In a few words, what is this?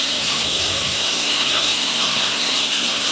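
shower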